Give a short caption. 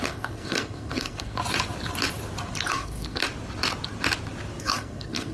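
Close-up crunching and chewing of frozen passion fruit pulp pieces with their seeds.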